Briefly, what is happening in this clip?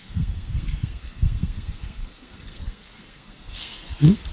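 Marsh ambience.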